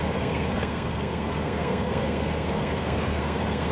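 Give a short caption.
Steady engine and propeller drone with wind noise inside the cabin of a small high-wing single-engine plane on approach to the runway.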